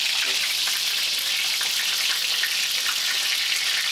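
Breaded pieces frying in a pan of hot oil: a steady, dense sizzle.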